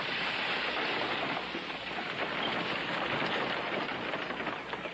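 One-horse buggy pulling away over a dirt yard: a steady, dense clatter of hooves and rattling wooden-spoked wheels.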